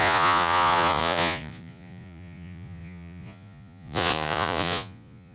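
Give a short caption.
Dry pasta cracking and crunching under a car tyre.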